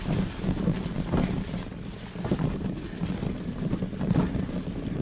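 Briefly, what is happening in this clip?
Lectric Xpeak fat-tyre electric bike being ridden along a trail: tyre noise and rattling over the rough ground, with wind buffeting the microphone.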